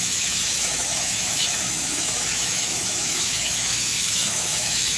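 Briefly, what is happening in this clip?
Kitchen tap running in a steady stream into a bowl of shredded green papaya and carrot in a stainless steel sink, the water splashing over the shreds as hands rinse them.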